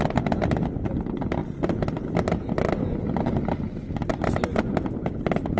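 Fireworks display: a rapid, unbroken barrage of bangs and crackles, many a second, over a steady low rumble.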